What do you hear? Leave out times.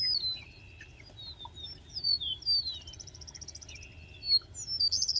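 Wild songbirds singing and chirping.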